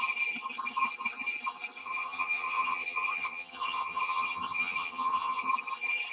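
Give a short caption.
Big Monarch engine lathe running under load, its CNMG carbide insert taking a skim cut on a large trommel trunnion wheel. A steady high whine over a pulsing, warbling tone and hiss.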